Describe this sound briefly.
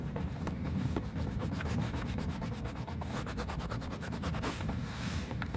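China marker scribbling back and forth on drawing paper, hatching in a dark tone: a steady dry scratching rub dotted with many small ticks of the waxy tip on the paper.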